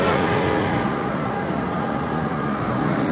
Riva Ostiense, 5
Sounds of the River, and streets Ponte dellIndustria and Lungotevere dei Papareschi